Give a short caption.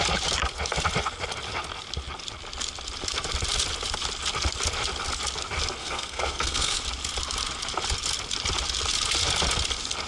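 Mountain bike rattling and clattering hard as it descends a rough dirt trail at speed, with a constant hiss of tyres on dirt and a low wind rumble on the microphone.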